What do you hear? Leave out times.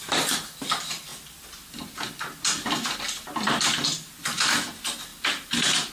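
A whiteboard being handled and set onto a wooden easel: a series of irregular knocks, clatters and short scrapes of the board against the wooden frame.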